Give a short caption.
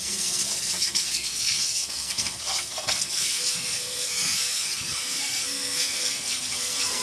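High-pressure water jet hissing steadily as it blasts the underside of a truck's chassis and axles, water spattering off the frame, with a faint steady hum underneath.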